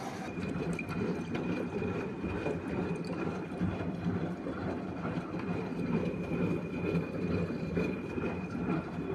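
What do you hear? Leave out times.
Front-loading washing machine: the drum tumbles with an uneven low rumble.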